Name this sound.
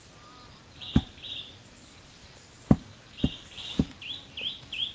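wooden poles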